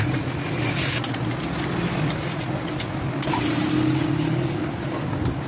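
A steady engine-like drone runs underneath, and a few light clicks and taps come from the plastic and metal headlight shell as it is handled and seated on the motorcycle's fork brackets.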